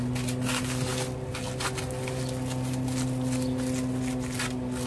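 Plastic cling film crinkling and rustling in scattered short crackles as hands roll and press a wrapped log of minced meat, over a steady low hum.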